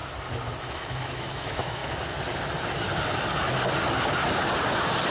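Steam locomotive dressed as Thomas the Tank Engine hauling passenger coaches past at close range, the train noise growing louder as it draws level.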